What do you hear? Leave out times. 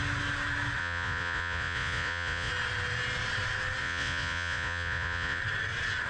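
1981 Arctic Cat El Tigre 6000 snowmobile's 500cc two-stroke engine running at high, steady racing revs.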